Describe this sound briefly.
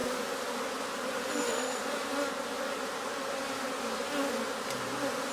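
A clustered honey bee swarm buzzing steadily, a dense hum of many bees, stirred up as the cluster is scooped by hand.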